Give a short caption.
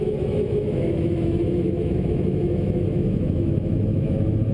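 Suzuki GSX-R1000 inline-four sport-bike engine idling loudly and steadily while the bike sits stationary.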